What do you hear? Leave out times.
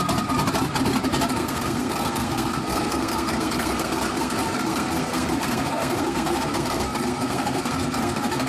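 Twin-turbo sand truck's engine idling, a loud, even running sound with a faint steady high tone above it.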